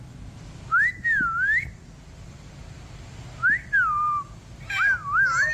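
Three short whistles: about a second in, a quick rising whistle that dips and climbs again; near four seconds, a rising whistle that falls away; and about five seconds in, a wavering whistle held to the end.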